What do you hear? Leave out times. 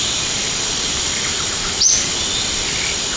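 Outdoor ambience of a steady, high insect drone.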